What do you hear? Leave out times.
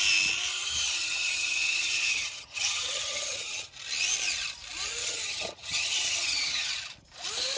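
The small electric drive motor of a model New Holland 3630 tractor whines as the tractor drives through sand.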